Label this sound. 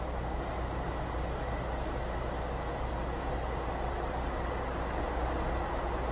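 background noise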